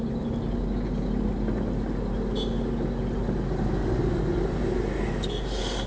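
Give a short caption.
Engine and road noise heard from inside the cab of a moving vehicle: a steady low rumble.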